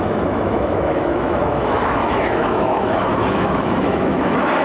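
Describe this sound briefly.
F-15E Strike Eagle's twin turbofan engines sounding loud and steady as the jet makes a low pass overhead.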